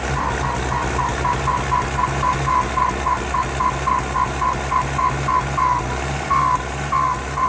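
Ford 6610 tractor's turbocharged diesel engine running at a low, steady note, with a fast series of short, high beeps over it, about three a second, with a brief gap near the end.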